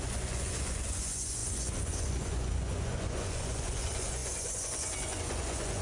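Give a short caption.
Freight train's enclosed autorack cars rolling past close by: a steady, heavy rumble of wheels on rail with clacking over the joints.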